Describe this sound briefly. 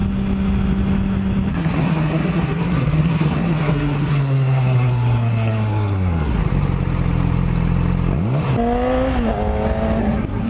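2006 Yamaha R6's inline-four engine heard from the rider's seat with wind rushing past. It runs steadily.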